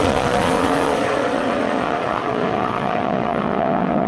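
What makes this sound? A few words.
car engine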